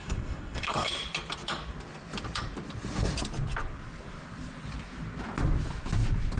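Scattered clicks, clanks and knocks of a stuck part being worked loose by hand: a quick cluster about half a second in, and several more sharp knocks near the end.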